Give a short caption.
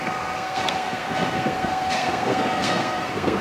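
Heavy construction machinery running: a steady high whine over an uneven rumble, with a few sharp ticks scattered through.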